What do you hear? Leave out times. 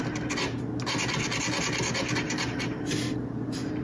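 A coin scratching the coating off a paper scratch-off lottery ticket, many quick strokes in runs with short pauses between them.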